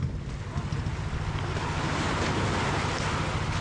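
Small waves breaking and washing over a pebble beach, the wash swelling to its loudest about two to three seconds in, over a steady low wind rumble on the microphone.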